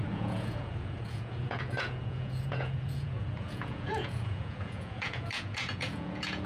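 Metal alternator parts clinking as they are pulled apart and handled, a few separate clinks and then a quick run of sharp clinks near the end.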